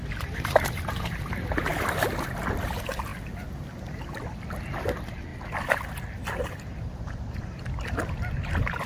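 A greyhound wading through shallow lake water, its legs splashing and sloshing in irregular little splashes.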